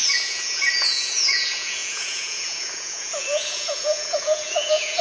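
Outdoor woodland ambience: birds calling, with short chirps and falling whistles, over a steady insect buzz. About halfway in, a rapid run of short, low repeated notes starts, about four a second.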